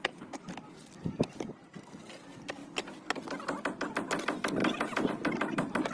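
A spade digging into dry, hard soil: a run of quick scrapes and knocks that grows denser and louder in the second half.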